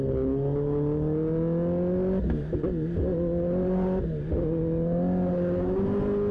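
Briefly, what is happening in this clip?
Kawasaki ZX-10R inline-four engine accelerating under way, heard from the bike.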